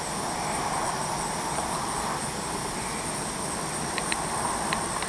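Honey bees buzzing in flight in front of a row of hives during a strong goldenrod nectar flow. A soft, steady hum swells twice as bees pass close, with a few faint clicks between about four and five seconds in.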